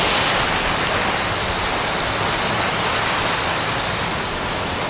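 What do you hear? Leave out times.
Waterfall cascading onto rocks and into a pool, with spray falling close by: a steady, hissing rush of water.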